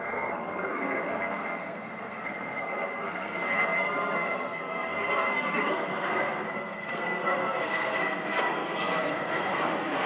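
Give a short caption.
Twin-engine jet airliner passing low overhead at climb power after takeoff.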